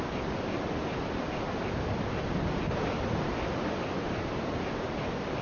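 Steady wind rushing over the camera microphone, with an uneven low rumble and a couple of faint knocks about two and a half seconds in.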